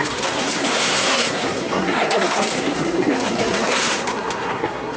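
Loud, steady running noise of an Amtrak Superliner train on the track, heard in the connecting passage between two cars. It rises sharply at the start as the end door is opened by its push button.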